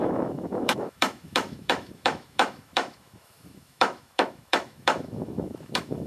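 Hand hammer driving nails into wooden roof sheathing: sharp separate blows about three a second, a run of about seven, a short pause, then about five more. A rushing noise comes before the first blow.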